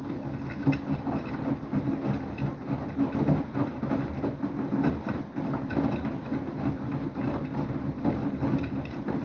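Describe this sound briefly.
Beko WTK104121W front-loading washing machine on its main wash: the motor hums steadily as the drum turns, tumbling wet towels through sudsy water with an uneven sloshing rumble.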